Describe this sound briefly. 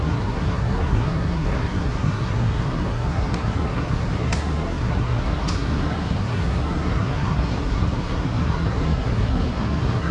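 Steady outdoor city ambience, a continuous low rumble.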